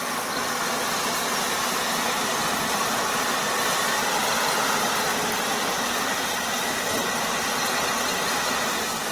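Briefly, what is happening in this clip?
Combine harvester running steadily.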